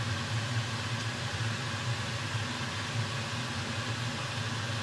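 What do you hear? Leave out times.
Steady low mechanical hum with an even hiss, unchanging throughout, with no distinct knife or handling sounds standing out.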